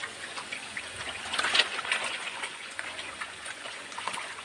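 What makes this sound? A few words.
fish splashing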